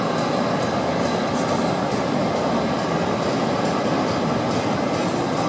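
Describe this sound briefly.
Steady road and tyre noise with engine hum inside a moving car's cabin.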